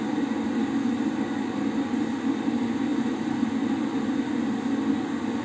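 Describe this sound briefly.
Bathroom extractor fan running with a steady, even hum.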